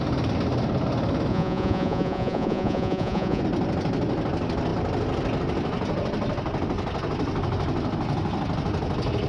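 Big Thunder Mountain Railroad mine-train roller coaster running along its track, heard from on board: a loud, steady rumble and rattle of the train on the rails. It starts abruptly just after the start and cuts off sharply at the end.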